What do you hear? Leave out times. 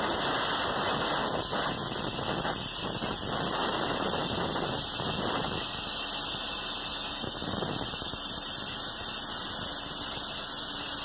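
Plasma arc of an ESAB Crossbow HD CNC cutting table's torch cutting through steel plate: a loud, steady hiss with a high whine.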